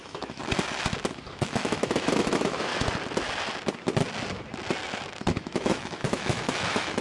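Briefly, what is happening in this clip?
Fireworks display in a rapid barrage.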